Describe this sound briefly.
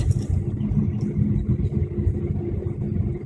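Airliner cabin noise while taxiing after landing: a steady low rumble of the jet engines at idle thrust, with a constant hum over it.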